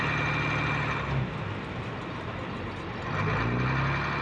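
A fishing boat's engine revved twice over a steady engine hum. Each rev rises in pitch and then holds; the first lasts about two seconds, and a shorter one follows about three seconds in.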